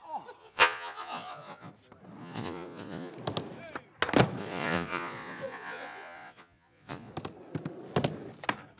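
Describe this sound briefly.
Skateboard wheels rolling on a skatepark ramp, broken by repeated sharp impacts as boards and falling skaters slam onto the ramp surface, with voices shouting at times.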